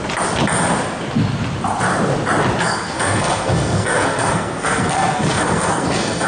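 Table tennis balls clicking: irregular sharp knocks of the ball bouncing on the table and floor and being tapped with bats, ringing a little in the hall.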